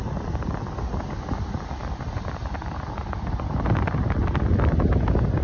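Wind buffeting the microphone over the road rumble of a moving taxi, swelling louder about three and a half seconds in.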